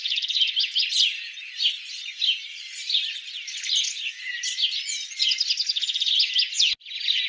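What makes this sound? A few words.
birds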